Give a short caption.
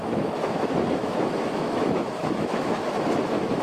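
Wheels of narrow-gauge passenger carriages running over the track, heard from the open end platform of the train: a loud, steady running noise.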